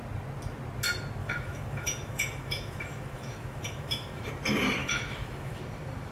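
Utensil clinking and scraping against a plate, a string of short light taps with a louder, longer scrape about four and a half seconds in, over a low steady hum.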